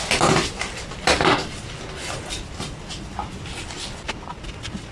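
Plastic screw cap being twisted off a bottle of part B of a two-part epoxy resin, with two short scraping clicks in the first second and a half, then faint handling ticks.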